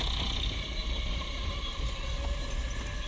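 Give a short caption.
A go-kart's small engine running under throttle as the kart laps the track, heard from the driver's seat. The engine note rises and falls in pitch over a heavy, uneven low rumble.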